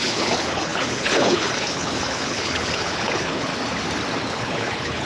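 Small waves lapping against the hull of a bass boat, with wind on the microphone; one brief louder sound about one and a half seconds in.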